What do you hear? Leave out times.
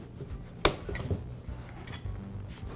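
Steel lopper saw chain clinking and rattling against the metal guide bar and sprocket as it is lifted off by hand.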